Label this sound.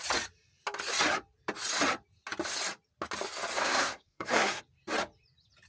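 scraper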